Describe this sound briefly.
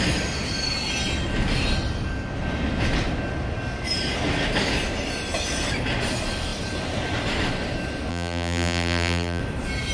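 Double-stack intermodal freight cars rolling past at speed: a continuous rumble of steel wheels on rail.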